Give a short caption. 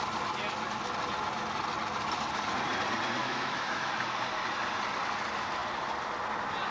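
A motor launch's engine running steadily, with indistinct talk over it.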